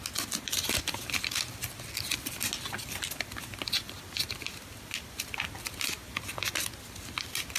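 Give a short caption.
A square of origami paper being folded and creased by hand: irregular crinkling and sharp little crackles as the folds are pressed down, scattered throughout.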